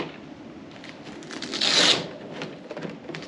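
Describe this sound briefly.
The plastic hull sheet of a Tucktec folding kayak crinkling and crackling as it is unrolled and handled.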